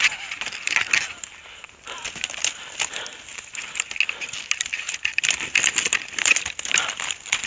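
Dry twigs and branches of a brush pile crackling and snapping as a hand and arm push into it, in quick irregular clicks that come much thicker after about two seconds.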